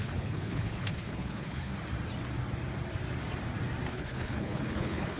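Steady low rumble of street traffic, with a single light click about a second in.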